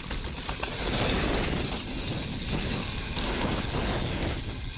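Wind rushing over the camera microphone and the tyres of a full-suspension mountain bike rolling over a sandy dirt trail at speed, a steady loud rumble with rattle from the bike.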